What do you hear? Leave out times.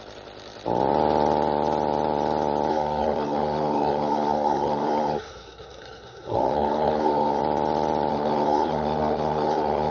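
Echo SRM-225 string trimmer's two-stroke engine running.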